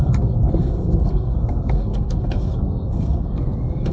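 Scattered small clicks and taps of a screwdriver working the screw out of a worn zinc anode on a boat's trim tab, over a steady low outdoor rumble.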